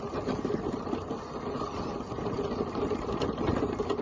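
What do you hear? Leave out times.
Traxxas Stampede RC monster truck driving over gravel and dirt: a steady crackling rumble of tyres crunching and the chassis shaking, picked up by a camera mounted on the truck itself.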